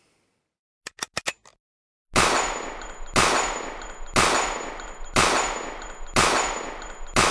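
A quick run of sharp mechanical clicks, then six gunshots about a second apart, each with a long echoing tail and a faint high ring after it.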